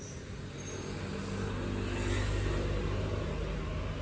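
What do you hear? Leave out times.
Street traffic: motor vehicles running close by with a steady low engine hum and road noise, broken by three brief dropouts.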